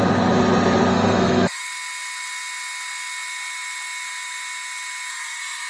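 Metal lathe running, its tool skimming the face of an aluminium block. Just under one and a half seconds in, the full, low running sound drops away abruptly, leaving a steady high-pitched whine.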